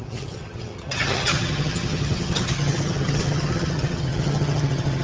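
Royal Enfield Scram 411's single-cylinder engine starting about a second in, then running steadily and loud.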